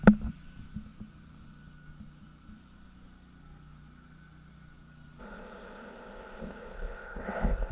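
Riding lawnmower engine running steadily in the background. A sharp knock comes shortly after the start and a few low bumps near the end.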